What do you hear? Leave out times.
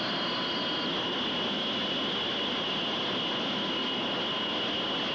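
Steady jet noise from a Douglas EA-3B Skywarrior's twin turbojets as it flies past: an even roar with a steady high whine.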